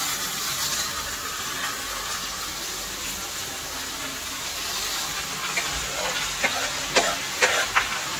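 Onions frying in oil in a pan, a steady soft sizzle, as chopped leafy greens are pushed off a plastic cutting board into it with a knife. About six seconds in come a few short scrapes of the knife blade across the board.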